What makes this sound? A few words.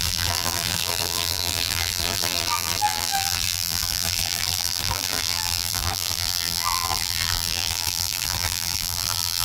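dog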